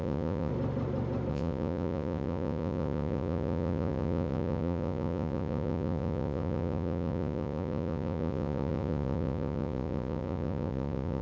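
An engine idling steadily at an even speed, with one brief click about one and a half seconds in.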